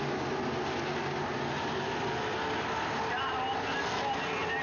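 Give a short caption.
A field of dirt-track modified race cars running at speed, their V8 engines at high revs with several cars' engine notes overlapping continuously as they circle the track.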